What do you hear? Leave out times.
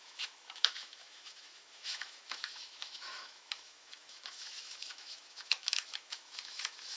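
A sheet of paper being folded and creased by hand on a tabletop: faint, irregular rustles and crisp crinkles as the folds are pressed flat.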